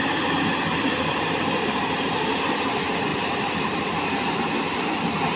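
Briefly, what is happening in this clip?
Tata Hitachi EX210 LC Super excavator running hard, its engine and hydraulics working steadily as it tracks across mud.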